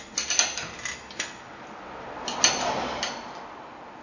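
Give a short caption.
Metal clinks and clicks of a wrench working the castle nut on a new outer tie rod end as it is tightened and brought round to line up with the cotter-pin hole.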